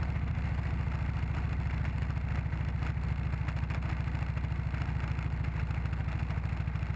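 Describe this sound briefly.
Harley-Davidson Street Glide's V-twin engine running steadily at low speed.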